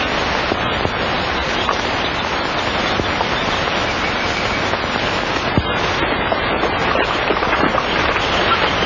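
Steady hiss and crackle of a worn 1940s film soundtrack, with a few sharp clicks.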